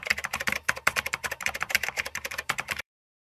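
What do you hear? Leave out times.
Rapid computer-keyboard typing.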